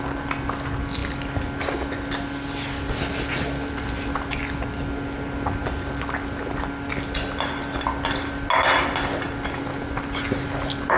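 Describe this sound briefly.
Close-miked eating by hand: rice and curry gravy squished between the fingers on a plate, chewing, and scattered sharp clicks and clinks against the plate.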